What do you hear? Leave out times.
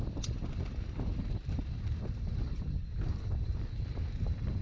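Wind buffeting the microphone over the rumble of a mountain bike riding singletrack.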